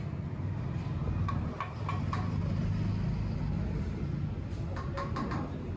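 Steady low engine-like rumble of background machinery or traffic, with sharp ringing metallic clinks: four in quick succession starting about one and a half seconds in, and another quick run near the end.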